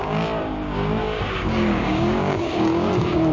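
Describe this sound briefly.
A car doing donuts: its engine revs up and down again and again as the rear tyres spin and squeal.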